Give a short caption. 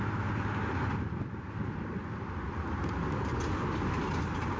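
Heavy freeway traffic: a steady rush of cars and trucks passing at speed, swelling and easing.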